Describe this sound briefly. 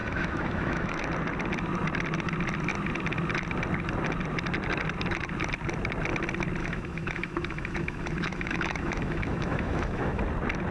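Mountain bike rolling along a rough gravel and dirt singletrack: a steady rumble of tyres on the trail with constant small rattles and clicks from the bike.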